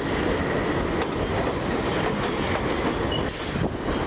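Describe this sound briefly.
A 10-car Bombardier R62A subway train pulling into an elevated station on the steel el structure.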